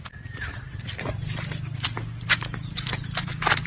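Footsteps and knocks from a hand-held phone being carried while walking: many irregular clicks and taps over a steady low wind rumble on the microphone.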